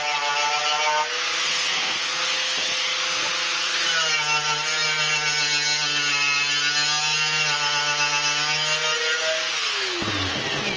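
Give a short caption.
Angle grinder with a wire cup brush scouring paint and rust off the steel grille of a 1953 Ford F100 truck, prepping it for primer: a steady motor whine under a harsh scratching.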